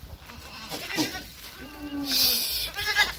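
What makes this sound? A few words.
goat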